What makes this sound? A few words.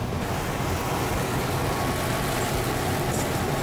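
background noise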